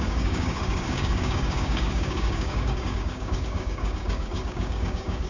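Small four-stroke motorcycle engine idling steadily in neutral. There is no ticking from the magneto flywheel rubbing its iron stator post: that rub has been cured.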